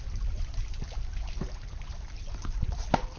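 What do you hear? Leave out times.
Tennis racquet, a Yonex VCORE Tour G, striking groundstrokes.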